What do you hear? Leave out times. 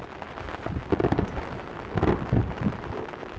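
Daytime fireworks display.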